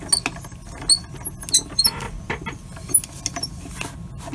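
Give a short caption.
Manual die-cutting machine rolling a die and cardstock between cutting plates through its rollers: a run of irregular clicks and creaks with short high squeaks as the plates are pressed through.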